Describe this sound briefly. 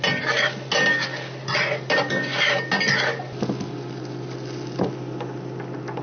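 Metal forks stirring and scraping saucy fried fish pieces in a nonstick skillet with a light sizzle, many quick clicks and scrapes against the pan.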